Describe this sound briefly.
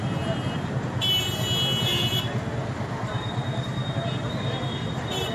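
A crowd talking over one another amid street noise, with vehicle horns sounding several times.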